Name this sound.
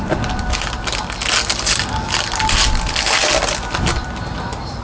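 card pack wrapper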